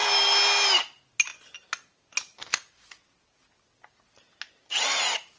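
Milwaukee cordless drill motor run briefly twice as the bit is fitted in the chuck: a whine of about a second at the start and a shorter one near the end. Small clicks and knocks of handling the drill and bit come in between.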